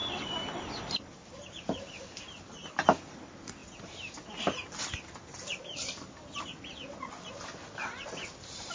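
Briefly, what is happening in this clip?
Chickens clucking steadily in the background, with scattered light clicks and patters of rice grains being handled and dropped into a pot of water.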